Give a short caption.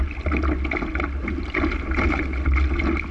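Water rushing and splashing against the hull of a Laser sailing dinghy under way, with many small splashes, over a steady rumble of wind on the microphone.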